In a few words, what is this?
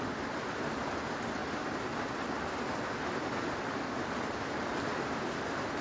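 rain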